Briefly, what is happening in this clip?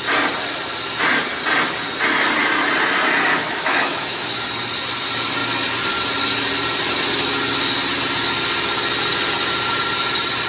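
Workshop tools and machinery at work: a steady mechanical hum, a short grinding or drilling stretch.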